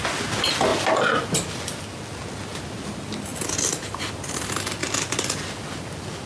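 Scissors snipping through fabric, trimming a seam allowance down around the curves of a sewn piece: a few quiet, separate snips, with a brief louder rustle about a second in.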